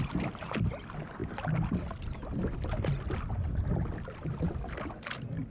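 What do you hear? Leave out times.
Small wooden rowboat being rowed with rough wooden pole oars lashed on with rope.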